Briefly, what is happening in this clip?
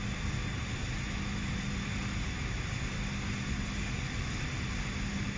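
Steady drone of running sludge-dewatering machinery, with a constant low hum under an even hiss.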